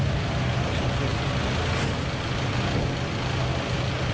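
Motor vehicle engines idling steadily, a constant low engine hum over general traffic noise.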